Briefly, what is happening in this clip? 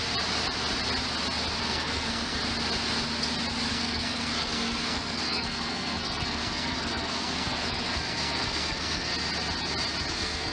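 Diesel engine of the Botchan train's replica locomotive running steadily at idle, a constant unbroken hum.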